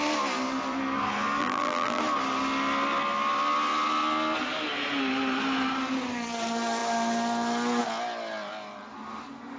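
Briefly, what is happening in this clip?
Honda Civic hillclimb car's four-cylinder engine held high in the revs under hard acceleration, its pitch dropping at each gearshift.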